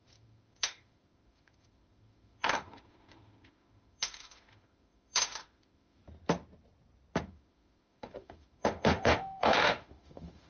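Hand tools and small metal carburetor parts knocking and clinking on a work surface: a string of separate sharp knocks, then a quick cluster of louder ones near the end, one with a short metallic ring.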